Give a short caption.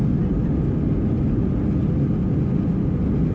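Airbus A319 jet engines at takeoff power heard from inside the cabin over the wing: a loud, steady low rumble as the airliner begins its takeoff roll.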